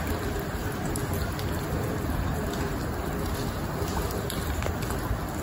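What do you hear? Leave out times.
Steady rush of river water running past rocks, with a few faint ticks scattered through it.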